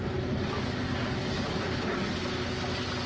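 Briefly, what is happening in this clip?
Hitachi 670 LCH excavator's diesel engine running steadily under load, with scattered cracks and crunching as demolition debris is broken.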